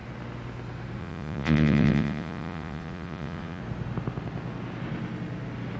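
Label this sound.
cracks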